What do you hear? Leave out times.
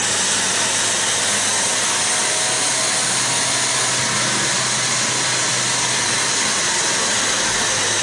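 Subaru WRX STi's turbocharged flat-four running under load on a chassis dynamometer during a power run, with a dense, even rush of noise throughout.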